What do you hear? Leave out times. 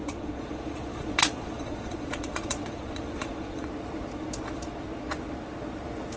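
Scattered light metallic clicks and clinks of bolts and an aluminum transmission oil pan being handled as the pan bolts are started by hand.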